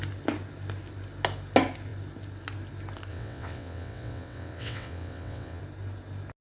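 A metal spoon stirs a pot of boiling soup, with irregular clinks and scrapes against the pot, the loudest about one and a half seconds in, over bubbling and a steady low hum.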